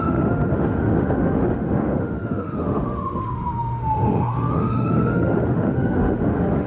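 Fire truck siren wailing, its pitch rising and falling in slow sweeps: up for the first two seconds, down until about four and a half seconds in, then up again and starting to fall near the end. Beneath it runs a steady loud rushing noise with a few sharp crackles.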